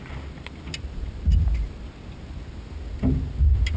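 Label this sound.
wind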